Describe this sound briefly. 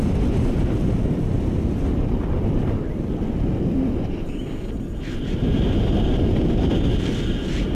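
Air rushing past the camera microphone in tandem paraglider flight.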